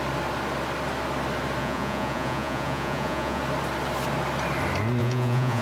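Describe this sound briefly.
Steady low background hum and hiss.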